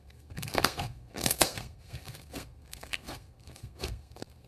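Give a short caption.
Thick, creamy slime being pressed, spread and folded by hand, giving irregular squishing and small crackles and pops.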